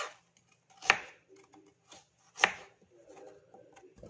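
Kitchen knife cutting through carrots onto a cutting board: four sharp chops, the loudest two about one and two and a half seconds in.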